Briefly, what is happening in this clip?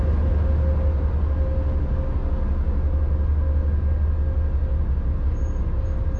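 Arriving passenger train rolling slowly past: a steady low rumble from the TEP70BS diesel locomotive and the double-deck coaches' wheels on the rails.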